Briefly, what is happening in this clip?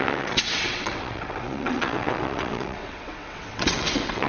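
Mill steam engine being opened up to full steam.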